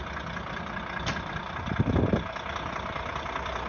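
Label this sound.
truck engine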